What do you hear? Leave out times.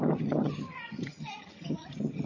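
Children's voices talking.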